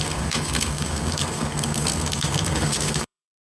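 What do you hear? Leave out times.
Wood fire burning in a fireplace, crackling with a few sharp pops from the logs over a low steady hum.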